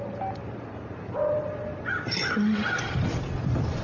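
A dog whining, a thin steady whine lasting under a second, then another for about a second, with some low knocks near the end.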